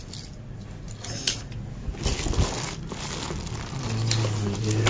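Thin clear plastic bag crinkling in short irregular crackles as it is handled and pulled around a boxed toy. A low steady hum joins about four seconds in.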